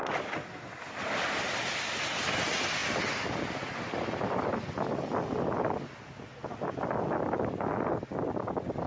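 Sea water rushing and churning where a free-fall lifeboat has plunged into the sea, mixed with heavy wind buffeting the microphone. A loud rushing surge builds about half a second in, then the wash comes and goes in gusts.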